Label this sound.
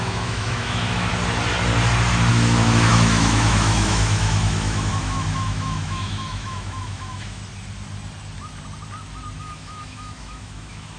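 vehicle engine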